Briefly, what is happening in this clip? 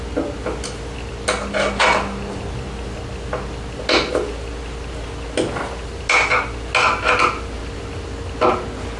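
Irregular metallic clicks and clinks of hardware and tools handled against an aluminum CNC router carriage plate during assembly, coming in short clusters, over a faint steady hum.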